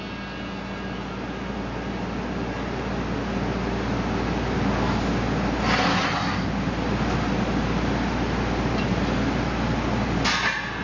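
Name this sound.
cymbal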